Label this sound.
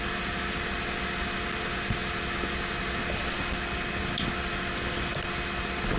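hum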